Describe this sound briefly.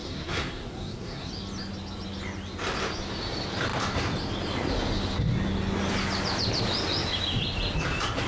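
Small songbirds singing in the background.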